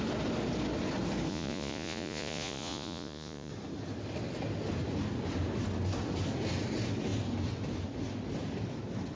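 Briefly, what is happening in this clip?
Double-stack intermodal freight train rolling past: a steady rumble of steel wheels on rail, with runs of rapid clacking as the wheelsets cross rail joints.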